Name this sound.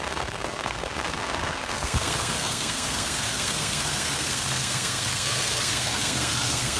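rain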